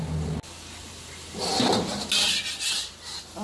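Metal spatula scraping and clanking against a wok while turning a frying roti, with one sharp, loud clank a little past the middle.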